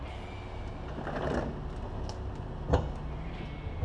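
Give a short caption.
Ford Lobo 2015 pickup with its 3.5-litre EcoBoost V6 crawling slowly in four-wheel-drive low over a dirt track.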